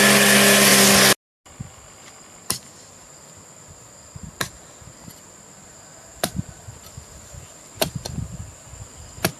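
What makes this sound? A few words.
hoe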